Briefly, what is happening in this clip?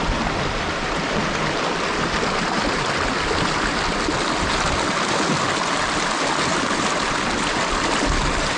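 Shallow creek water running over rocks, a steady rush of flowing water.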